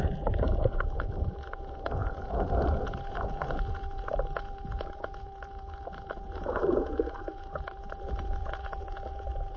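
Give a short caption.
Water sloshing and gurgling with irregular knocks and swells, over a steady tone.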